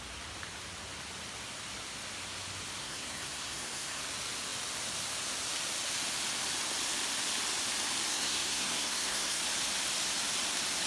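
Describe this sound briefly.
Water cascading in sheets over a stone fountain wall into a rocky pool.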